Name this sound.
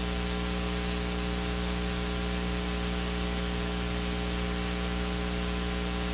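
mains hum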